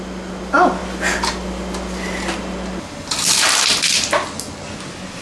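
Water poured from a cup splashing onto a hard floor, about two and a half seconds in and lasting a little over a second. A brief vocal sound comes about half a second in.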